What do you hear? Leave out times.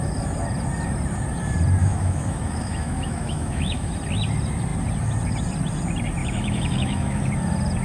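Field insects chirring: a steady high-pitched buzz.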